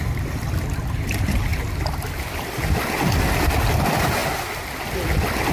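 Small sea waves washing and lapping around rocks at the shoreline, with gusts of wind buffeting the microphone; the wash swells louder about three seconds in.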